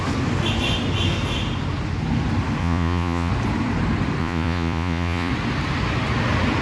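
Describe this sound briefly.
City street traffic.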